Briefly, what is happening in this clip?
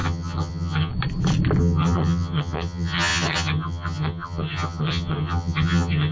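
Irregular sharp clicks and taps of northern cardinals cracking seeds and pecking in a cardboard box feeder, over a steady low rumble.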